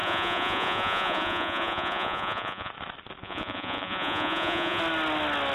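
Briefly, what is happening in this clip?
Onboard sound of a racing superbike's engine at speed, its pitch rising and falling repeatedly as it accelerates and slows through the corners, with two brief dips in loudness.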